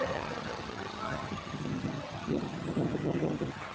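Outdoor street ambience with faint voices of passers-by, then a loud, uneven low rumble for about a second near the end.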